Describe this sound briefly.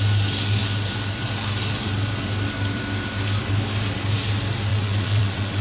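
High-pressure water jet hissing as it sprays across wet paving, over the steady low drone of the drain-jetting machine's engine and pump.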